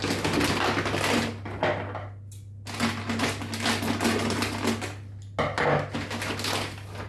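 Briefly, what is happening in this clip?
Hands rustling a clear plastic bag and handling plastic RO housing parts and fittings on a table: bursts of crinkly rustle.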